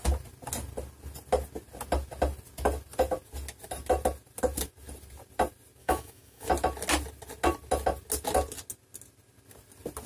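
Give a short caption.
Irregular clicks, taps and knocks of a plastic touch-screen computer housing being handled and shifted about on a desk, with a screwdriver tapping against it.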